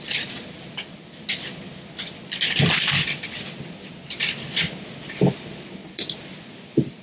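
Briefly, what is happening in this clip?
Sheet of origami paper rustling and crinkling in short, faint bursts as it is pinched and shaped by hand.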